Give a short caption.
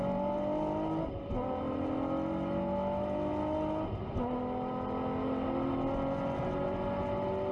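Nissan 350Z's 3.5-litre V6 pulling hard under full acceleration, heard from inside the cabin.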